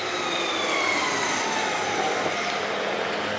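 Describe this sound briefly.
A vehicle passing by.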